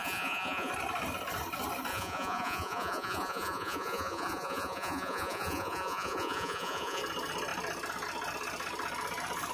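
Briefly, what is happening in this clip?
Diesel tractor engine idling steadily close by, with an even, rhythmic firing beat.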